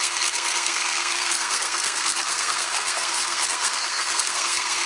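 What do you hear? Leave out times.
Electric hand mixer beating egg yolks and sugar in a glass bowl.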